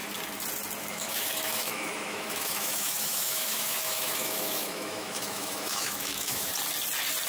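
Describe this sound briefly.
Shark upright vacuum cleaner running steadily as it is pushed over carpet, a constant motor whine under the airflow. Frequent small clicks and rattles throughout as crumbs and grit are sucked up through the nozzle.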